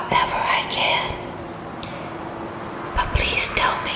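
A woman whispering in two short phrases, one in the first second or so and one near the end.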